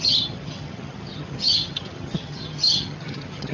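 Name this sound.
squirrel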